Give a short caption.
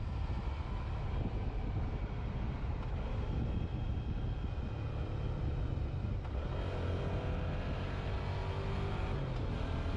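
Suzuki V-Strom 650 XT's V-twin engine running under way on the road.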